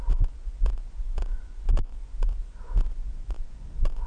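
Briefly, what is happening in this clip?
A runner's footfalls jolting a body-worn camera while jogging on a dirt and grass trail: a steady rhythm of thuds over a constant low rumble on the microphone.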